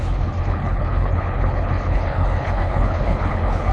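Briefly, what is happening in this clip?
Articulated lorries' diesel engines rumbling as they pull out and pass close by.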